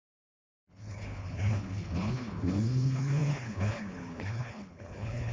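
Silence for about a second, then a sport ATV's engine revving up and down over and over as it is ridden round a dirt track, its pitch rising and falling with each burst of throttle.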